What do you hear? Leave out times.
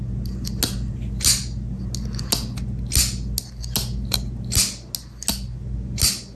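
Flipper folding knives, a Benchmade 490 Arcane assisted flipper and a Zero Tolerance 0450, being flipped open and snapped shut by hand.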